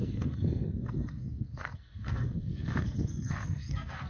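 Footsteps of a person walking on a gritty dirt and stone path, short scuffing steps every half second or so, over a steady low rumble.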